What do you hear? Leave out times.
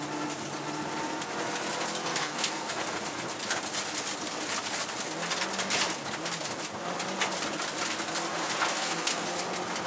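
Lancia Delta HF Integrale 16v's turbocharged four-cylinder engine pulling away and accelerating hard through the gears, revs climbing and dropping again and again, heard from inside the cabin. Gravel rattles and clatters against the car's underside, and the turbo is making only 1.1 bar of boost.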